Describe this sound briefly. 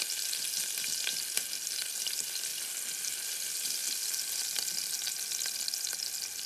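Chopped onions sizzling in hot oil with garlic and ginger in a stainless steel pot, stirred with a spatula, with scattered clicks of the spatula against the pot.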